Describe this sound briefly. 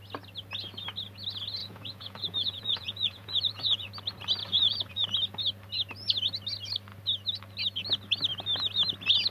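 A large crowd of downy chicks peeping nonstop, many short high-pitched peeps overlapping, over a faint steady low hum.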